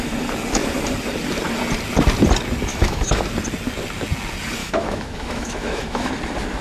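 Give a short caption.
Mountain bike riding down a technical dirt trail.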